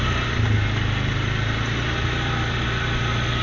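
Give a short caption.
ATV engine running at low speed over a rough trail.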